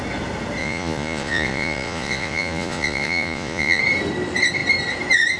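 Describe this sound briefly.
Freight train's open box wagons rolling past, their wheels rumbling and clattering on the rails.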